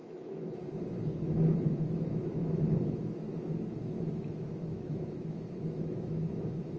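A low, steady rumble with a faint hum in it, swelling about a second or two in and then holding.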